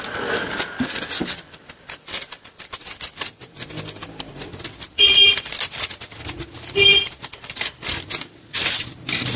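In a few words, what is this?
crepe paper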